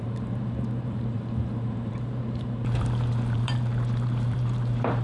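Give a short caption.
Dishes and utensils clinking and knocking now and then during cooking.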